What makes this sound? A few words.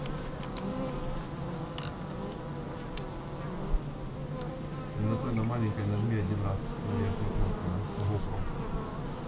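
honeybees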